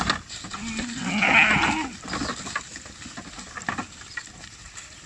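A Kangal lamb bleats once, about a second in, a rough call lasting over a second. Hooves knock on the truck's wooden floor at the start and again a few seconds later as the lambs jump down.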